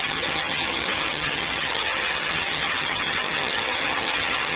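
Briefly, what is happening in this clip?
Band sawmill blade sawing lengthwise through a bayur (wadang) log, a steady, even hiss.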